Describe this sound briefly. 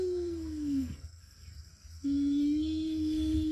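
Two long, drawn-out howls. The first is held.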